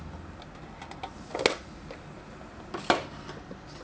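Handling noise from a metal watercolor tin being closed and art-supply boxes being moved in a drawer: two light knocks, about one and a half seconds in and about three seconds in, with a few faint ticks between.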